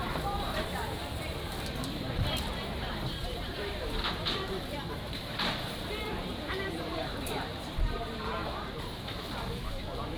Walk through the market, Traffic sound, Selling voice
Changhua County, Yuanlin City, 民生路83巷6弄11號, 25 January, 08:48